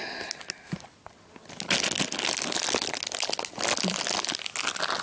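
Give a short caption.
Clear plastic packaging crinkling and rustling as it is handled and pulled at by hand, trying to get it open.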